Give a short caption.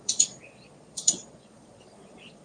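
Three faint, sharp computer mouse clicks.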